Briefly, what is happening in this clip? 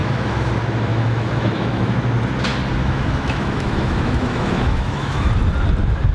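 Vintage W-class City Circle tram running along street tram tracks, its wheels and running gear rumbling, mixed with passing road traffic.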